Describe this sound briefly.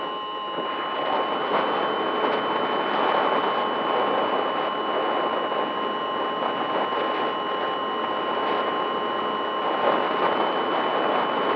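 A model aircraft's motor and propeller whining steadily under heavy wind rush on the aircraft's onboard camera microphone.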